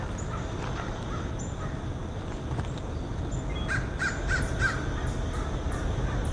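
A crow gives a quick run of four caws about three and a half seconds in, over scattered faint, high bird chirps.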